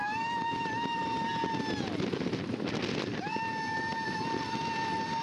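Roller coaster riders screaming: two long, steady high screams, the first held for about two and a half seconds and the second starting near three and a half seconds in. Under them is the steady noise of the moving coaster train and wind on the microphone.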